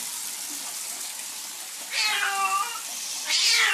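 Domestic cat yowling twice in distress at being bathed: a drawn-out meow about two seconds in, then a louder, rougher one a second later, over the steady hiss of running bath water.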